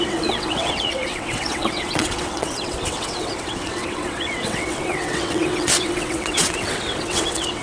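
Dawn chorus of many songbirds, lots of short overlapping chirps and trills, over a steady low drone. A few sharp knocks cut through, the loudest about two and six seconds in.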